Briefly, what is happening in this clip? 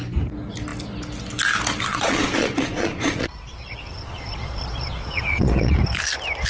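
Close-up biting and crunchy chewing of peanut butter toast, sesame sticks and raw snap peas, eaten in turn.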